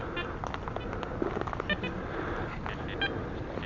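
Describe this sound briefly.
Garrett ACE Apex metal detector giving short, clear target beeps as its coil is swept over the ground.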